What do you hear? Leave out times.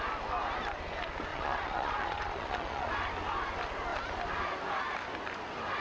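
A crowd of spectators talking over one another.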